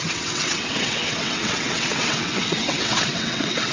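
Shop vac running steadily, its hose nozzle sucking leaves and debris out of a car's battery-tray area, with a few small clicks as bits go up the hose.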